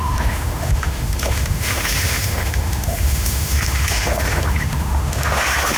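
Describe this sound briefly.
Light splashing and sloshing of shallow paddy water as people wade, mixed with rustling of rice stalks.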